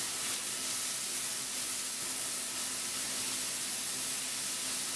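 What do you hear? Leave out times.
Steady rushing hiss of a fire hose spraying water onto a burned, smoking pickup truck.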